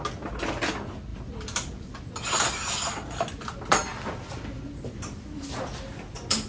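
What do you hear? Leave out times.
Clothes hangers being lifted off a metal clothing rail one after another: an irregular string of clicks and scrapes of hangers against the rod.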